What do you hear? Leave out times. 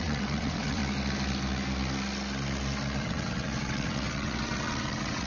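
John Deere tractor's diesel engine running steadily with an even low beat.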